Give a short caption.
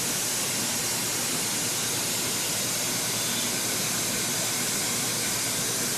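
KOMO CNC router running as it machines a curved wooden headboard piece, giving a steady, loud hiss with no breaks.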